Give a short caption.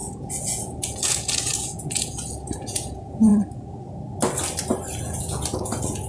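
Plastic seasoning sachets crinkling as powder is spooned out of them, with light metal-spoon clicks and scrapes against a stainless steel pot, in many short irregular crackles over a faint steady low hum.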